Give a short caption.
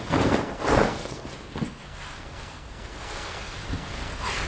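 Lightweight polyester barber cape swishing as it is swung out and draped over a seated person.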